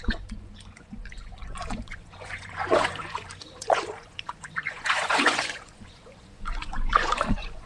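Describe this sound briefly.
A child wading and splashing through shallow water in an inflatable pool.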